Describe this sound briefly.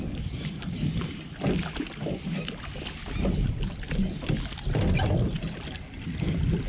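Water slapping and lapping against a small boat's hull, with wind buffeting the microphone. A few sharp knocks.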